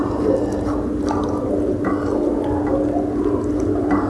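Soft, wet squishing of rice being mixed by hand on steel plates, with chewing, over a steady low hum.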